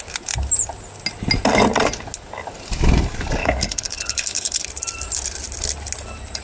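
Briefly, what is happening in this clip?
Irregular light clicking and tapping of a bird's claws and beak on glass jars and stone close to the microphone, with a few dull thumps and some short, very high peeps.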